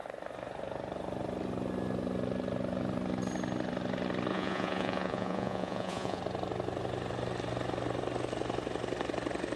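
Steady low engine drone, fading in at the start and then holding even, with a slight regular pulsing.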